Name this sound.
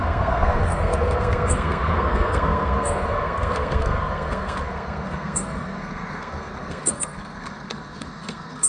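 outdoor ambience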